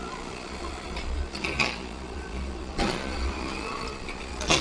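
Compact wheel loaders' engines running as they push snow with front plow blades, with three sharp clanks spread through, the last near the end.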